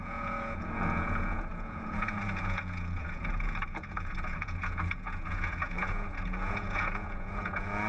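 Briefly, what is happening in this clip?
In-car sound of a 1999 BMW 328is's 2.8-litre straight-six engine driven hard at wide-open throttle. The pitch holds high, breaks off briefly several times, and falls and climbs again a few times as the car slows and picks up speed. The exhaust, disconnected at the midpipe, makes it loud and open.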